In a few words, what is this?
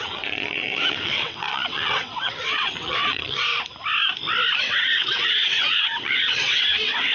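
poultry flock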